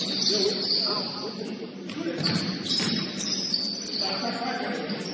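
Basketball bouncing on a gym court during play, a few sharp knocks over a hubbub of players' voices and short high squeaks.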